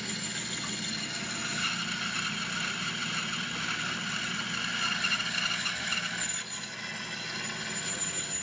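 Vertical bandsaw running and cutting through the metal tubing of a robot's frame: a steady high-pitched whine over the rasp of the blade.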